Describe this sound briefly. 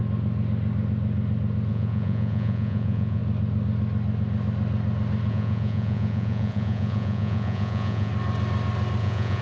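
GE ES44DC diesel-electric locomotive running as it approaches with a coil-car freight train: a steady low engine rumble that grows slowly louder.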